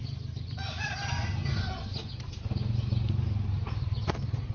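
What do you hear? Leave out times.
Chickens calling in the background.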